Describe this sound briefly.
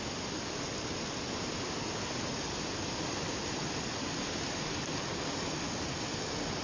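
Steady rush of river water spilling over low rock ledges and riffles.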